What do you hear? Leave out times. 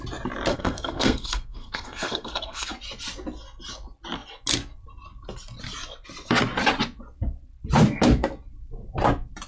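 Cardboard boxes and a tin of hockey card packaging being opened and handled: a string of irregular thunks and clicks with crunching and rustling between them.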